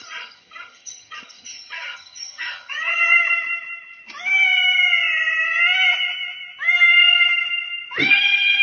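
A calico cat meowing into a toy karaoke microphone held to its mouth: four long, drawn-out meows, the first about two and a half seconds in.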